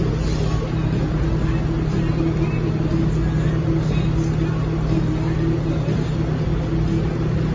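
Steady low machine hum, even in level throughout, with a faint murmur of voices in the background.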